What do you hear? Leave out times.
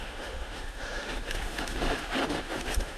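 Mountain bike descending a dry, rocky dirt trail: the frame and drivetrain rattle and knock over bumps and the tyres crunch on loose ground.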